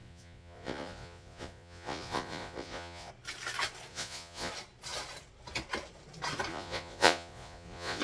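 Household clutter being sorted by hand: rustling of clothes and plastic with scattered light clicks and knocks, one sharper knock late on, over a faint steady low hum.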